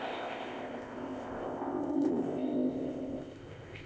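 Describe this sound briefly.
Audi S3's turbocharged 2.0-litre four-cylinder engine revving up and down as the car slides on a snow-covered track, with a rush of tyre and snow noise.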